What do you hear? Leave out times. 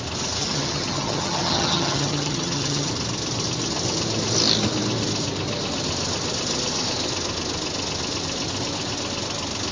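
Diesel engine of an Isuzu tractor unit running under load while hauling steel coils, heard from inside the cab along with road noise.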